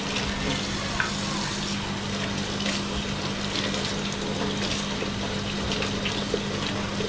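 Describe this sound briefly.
Kitchen faucet running steadily into a stainless steel sink as crappie fillets are rinsed by hand under the stream, with a steady low hum underneath.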